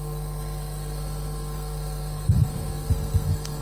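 Steady electrical mains hum in the sound system, with a few short low bumps from about two and a half seconds in.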